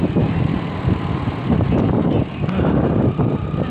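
Motorcycle engine running steadily as the bike rides along a street, with road and wind noise.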